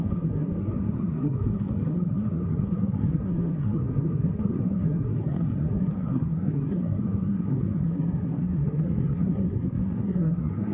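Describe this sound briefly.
Steady running noise inside the cabin of a 200 series Shinkansen travelling at speed: an even low rumble and rush, with a faint steady whine above it.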